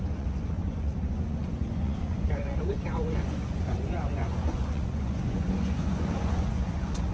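A steady low engine rumble throughout, with faint voices in the background about two and a half seconds in.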